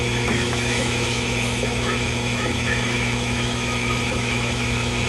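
Steady low mains hum from a powered-up tube tester while a vacuum tube warms up in its test socket, with one faint click at the start as the tube is seated.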